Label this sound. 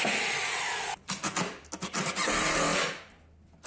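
wood cutting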